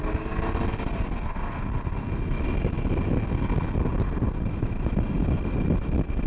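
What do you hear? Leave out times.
Motorcycle riding with heavy wind noise on the microphone over the rumble of a 2017 Harley-Davidson Iron 883's air-cooled 883 cc V-twin.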